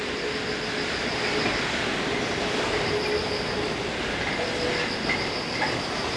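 Toyama Chiho Railway 10020-series electric train, built in 1964, pulling out slowly over curved track and points. It makes a steady running rumble with light wheel squeal on the curve.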